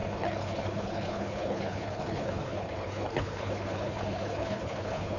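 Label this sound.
induction hob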